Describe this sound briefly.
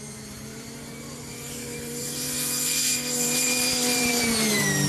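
Ski-Doo snowmobile engine at full throttle on a drag run, growing louder as it comes down the track.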